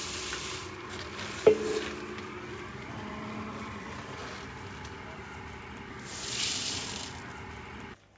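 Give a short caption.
A hand stirring and raking through dry rice grains in a large stainless-steel bowl.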